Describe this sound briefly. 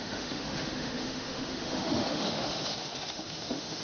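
Mahindra EarthMaster SX backhoe loader's diesel engine running.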